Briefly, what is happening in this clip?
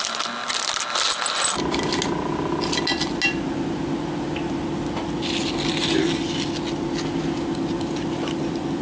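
Foil-lined potato chip bag crinkling and crackling as it is handled and opened.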